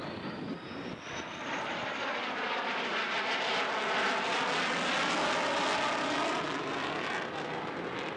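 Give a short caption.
A Rockwell B-1B Lancer's four turbofan engines running as it flies by low.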